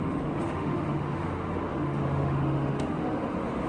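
Steady low engine hum of a motor vehicle close by, with a faint click about half a second in and another at three seconds.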